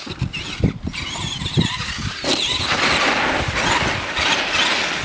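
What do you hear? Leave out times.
Traxxas Summit electric RC truck driving on ice and snow, its motor and drivetrain whining and rising and falling in pitch with the throttle, in surges that come and go.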